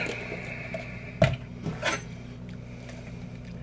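A jar of mayonnaise handled at a table: a few sharp clicks and knocks as the screw lid comes off and is set down, and a table knife scoops into the mayonnaise, over a steady low hum.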